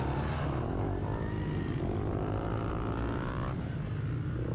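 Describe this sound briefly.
Pit bike engines running hard in a race, the pitch repeatedly climbing and dropping as the throttle is opened and closed. More than one bike is heard, close together.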